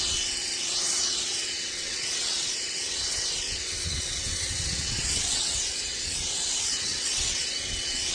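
Portland 1750 PSI electric pressure washer running with a foam cannon attached, spraying soap in a steady loud hiss over the motor and pump's steady high whine and hum.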